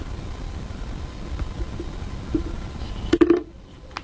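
Small handling clicks as a small electric motor is worked off a cardboard face plate, with a few faint ticks and then a short burst of sharper clicks near the end as it comes free, over a steady low background hum.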